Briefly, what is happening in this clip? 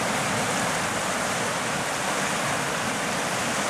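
Fast-flowing mountain river, a steady rush of moving water.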